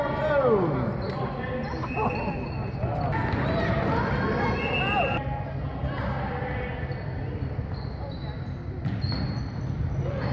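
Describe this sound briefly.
Youth basketball game in a gym: a basketball bouncing on the hardwood court amid players' and spectators' voices calling out, all echoing in the large hall.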